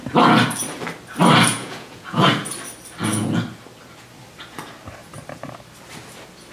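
Cockapoo barking four times in play, about a second apart, each bark short and loud.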